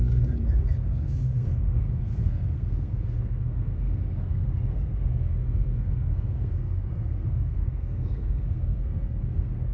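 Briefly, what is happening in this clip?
Steady low rumble of road and engine noise inside a moving car's cabin as it drives along a snow-covered road.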